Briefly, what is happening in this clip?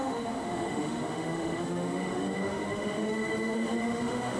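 c2c Class 357 Electrostar electric multiple unit accelerating away from the platform, its traction motors whining in several tones that climb together as it picks up speed, over steady high-pitched tones.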